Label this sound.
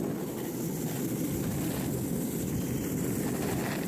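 skateboard wheels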